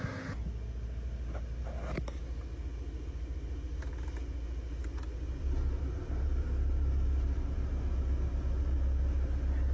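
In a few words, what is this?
car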